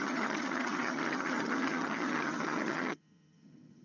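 Crowd applauding in a large hall, a dense steady clatter of many hands, cut off abruptly a little after three seconds in.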